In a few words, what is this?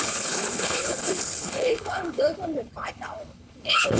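firework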